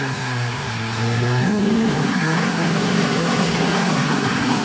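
Dodge Ram 2500 Power Wagon's 5.7 HEMI V8 engine under load, climbing a muddy track. The revs rise about a second in and then hold steady and loud.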